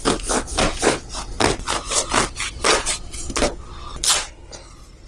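Scissors cutting through the cloth and shoulder seam of a jacket in a series of short, irregular snips, with the fabric pulled apart by hand. The cutting stops about four and a half seconds in.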